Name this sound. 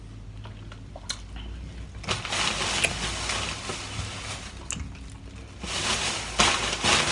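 candy wrapper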